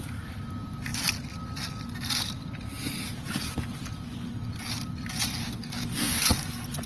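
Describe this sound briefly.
Xmod micro RC truck's tyres crunching and scraping over dry pine needles, leaves and roots in frequent short crackling bursts, with a faint thin whine that comes and goes, over a steady low rumble.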